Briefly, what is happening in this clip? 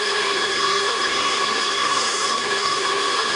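Bench belt grinder running with a steady whine, a small brass ring pressed to the belt now and then, adding a hiss with each pass.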